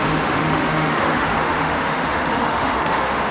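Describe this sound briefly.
Road traffic on a town street: a motor vehicle passes.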